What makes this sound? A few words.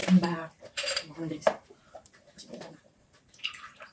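pouring liquid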